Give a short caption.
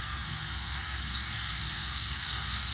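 The small open-frame electric motor and gear drive of a Jouef CC 7107 HO model locomotive running with the body removed, a steady, even whirring hiss.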